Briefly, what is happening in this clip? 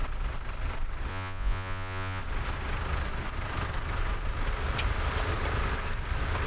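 Diesel tractor engines running steadily under load as the tractors pull ploughs through the soil.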